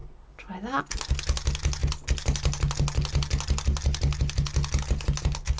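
Needle felting tool stabbing rapidly into wool tops on a brush mat, a fast even crunching of about eight stabs a second that starts about a second in. This is the wool of a butterfly being felted down flat.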